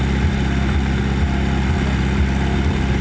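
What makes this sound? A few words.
engine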